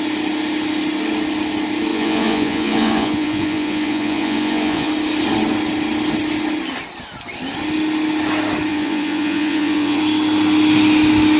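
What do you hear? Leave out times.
Pressure washer running with a steady hum, its wand spraying a high-pressure water jet onto house siding.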